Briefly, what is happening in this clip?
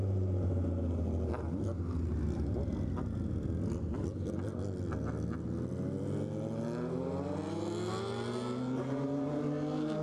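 Motorcycle engine under way.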